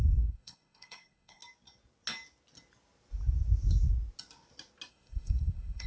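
A metal utensil stirring yeast, sugar and warm water in a glass bowl, ticking and clinking lightly against the glass at an irregular pace. Three dull low thumps come at the start, in the middle and near the end.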